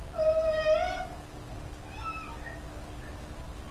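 An animal call: one long, slightly rising cry, then a shorter one about two seconds in, over a faint steady hum.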